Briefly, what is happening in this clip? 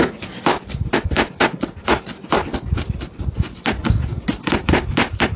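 Kitchen knife slicing a green onion on a cutting board.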